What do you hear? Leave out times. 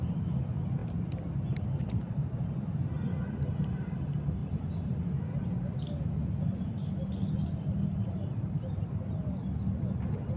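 Handling of a plastic helmet phone mount and its straps.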